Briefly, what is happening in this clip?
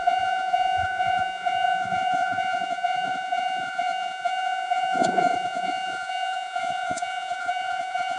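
Japanese railway level-crossing alarm bell ringing in an even, repeating clang, sounding the warning that a train is approaching or passing.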